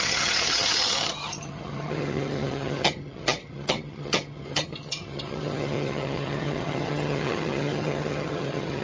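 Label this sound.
hammer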